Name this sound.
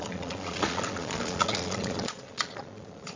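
dog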